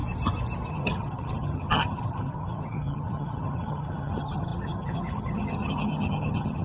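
Low, steady outdoor background noise with a few faint clicks scattered through it and one brief, sharper sound about one and a half seconds in.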